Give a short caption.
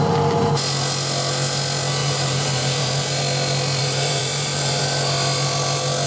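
Small electric stone-cutting saw running, a steady motor hum with the even grinding hiss of a piece of chalcedony being pressed against its water-cooled cutting disc.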